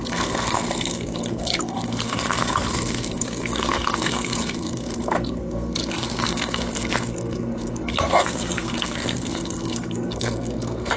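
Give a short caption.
Tongs tossing sauce-coated fettuccine with shrimp and chicken in a pot: soft, wet squishing and slapping of thick cream sauce, with a few sharp clicks of the tongs.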